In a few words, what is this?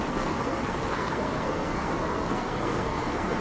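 stream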